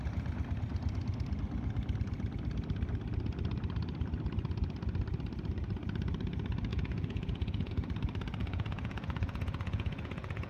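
Wooden long-tail boat's engine running steadily under way, a fast, even pulsing with no change in pace.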